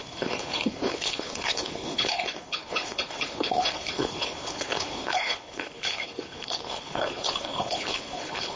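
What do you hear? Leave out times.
Metal spoon clinking and scraping on a plate while scooping fried rice, mixed with close-up chewing and crunching of crisp tiktak snack balls, as many short, sharp clicks.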